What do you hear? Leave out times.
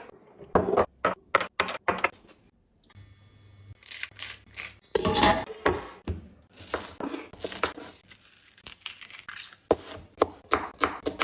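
A run of kitchen handling sounds.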